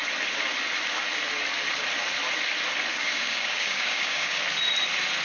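Thick fish gravy simmering in a pan: a steady sizzling hiss with faint pops of bursting bubbles. A short high-pitched tone sounds about four and a half seconds in.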